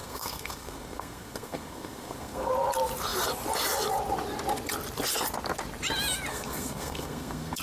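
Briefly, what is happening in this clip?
Chewing meat with wet mouth sounds and scattered sharp clicks.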